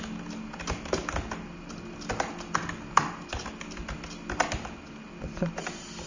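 Typing on a computer keyboard: irregular key clicks at an uneven pace, some strikes louder than others.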